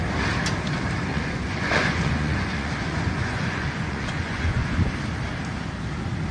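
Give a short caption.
Storm wind and heavy rain, with gusts buffeting the microphone in a continuous loud rushing noise that swells and eases.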